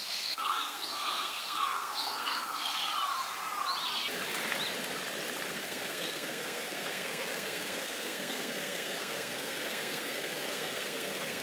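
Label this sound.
birds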